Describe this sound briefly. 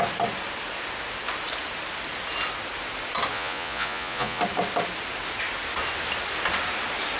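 Black bean paste (chunjang) frying in oil in a small cast-iron pot: a steady sizzle, with a spatula scraping and tapping against the pot as it is stirred.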